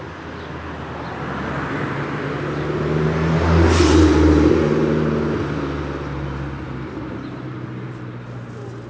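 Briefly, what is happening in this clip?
Road traffic: cars passing by one after another, each swelling and fading.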